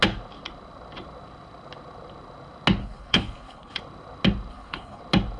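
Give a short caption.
Hammer taps on the vent rib of a shotgun barrel, knocking the rib down the barrel: about a dozen sharp metallic taps in clusters of two to four.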